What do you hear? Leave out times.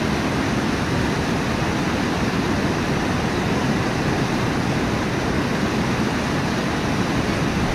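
Steady rush of whitewater in a river's rapids.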